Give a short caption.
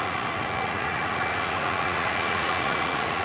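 Boeing 747-400F freighter's four Rolls-Royce RB211 turbofans running at taxi power as the jet taxis past, a steady engine noise with high whistling tones over it.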